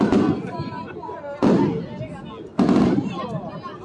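Aerial firework shells bursting overhead: three loud booms, just after the start, about one and a half seconds in, and near three seconds, each fading off in a rolling echo.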